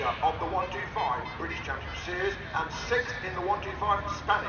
125cc motorcycle race ... part one ... Starkeys ... Donington Park ... race and associated noise ... Sony ECM 959 one point stereo mic to Sony Minidisk ...